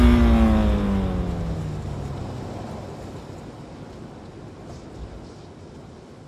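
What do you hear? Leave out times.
Honda Fireblade sportbike's inline-four engine passing at speed.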